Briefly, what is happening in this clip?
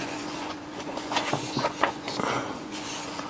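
Pages of a glossy paper booklet being turned one after another: faint rustles and soft flicks of paper, over a low steady hum.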